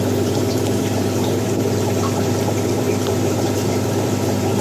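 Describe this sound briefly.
Aquarium pump running with a steady hum while water bubbles and trickles in the tank.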